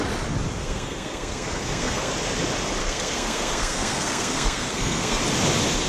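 Small surf breaking and washing up a sandy beach in a steady wash, with wind buffeting the microphone in a low rumble.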